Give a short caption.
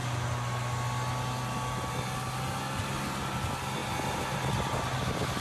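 Ski-Doo snowmobile engine running while the machine is ridden, with its note rising and falling as the throttle changes, over a steady rush of noise. The sled is on a test ride with its carburetor just refitted.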